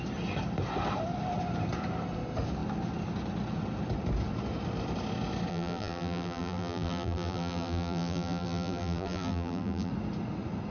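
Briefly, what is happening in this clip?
Heil PT1000 rear-loader garbage truck running its packing cycle.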